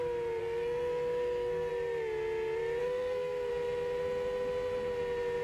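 Quadcopter's electric motors and propellers whining steadily, heard through the camera mounted on the drone itself. The pitch shifts up and down slightly about two seconds in.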